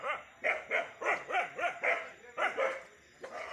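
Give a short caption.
A dog barking repeatedly in quick runs of short barks, with brief pauses between the runs.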